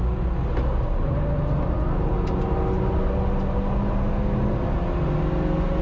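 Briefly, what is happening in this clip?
Turbocharged car engine heard from inside the car at speed on a race circuit, its note stepping up and down with throttle and gear changes.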